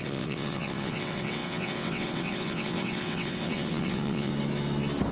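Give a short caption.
Tally T6140 dot matrix printer printing a run of labels with its cover off, a little louder than with the cover on. The print head's rapid pin-strike chatter runs on without a break over a steady low hum.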